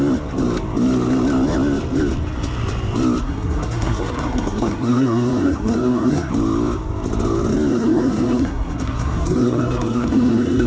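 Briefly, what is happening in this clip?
Dirt bike engine running hard on a rough trail, its pitch rising and falling constantly with the throttle, with short dips as the rider backs off.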